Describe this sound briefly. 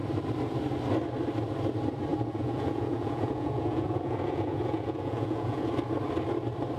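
A 300 kW waste-oil burner running turned down low, a steady loud noise of blown air and burning oil flame.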